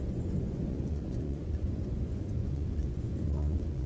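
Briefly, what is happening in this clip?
Thunder rumbling during a night storm.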